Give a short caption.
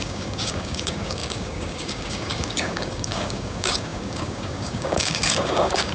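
Maltese puppy, teething, gnawing on a knit plush toy: faint, irregular soft clicks and crackles of teeth working the fabric.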